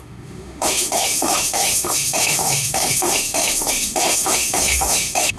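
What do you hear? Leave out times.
Metal spatula stirring and scraping urad dal as it roasts in an iron kadai.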